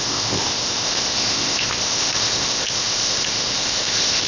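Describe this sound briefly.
Forest ambience: a steady high-pitched insect drone, with scattered light clicks and rustles of leaves brushing close by.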